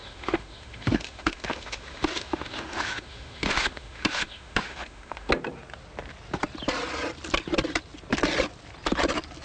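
Wet loam mortar being mixed in a metal drum, worked by a gloved hand and then stirred with a wooden paddle: irregular squelches and knocks against the drum. Voices talk in between.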